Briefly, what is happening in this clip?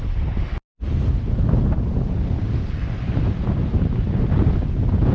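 Strong wind buffeting the microphone over the wash of surf from a storm-rough sea.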